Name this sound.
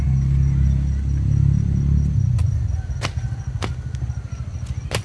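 knock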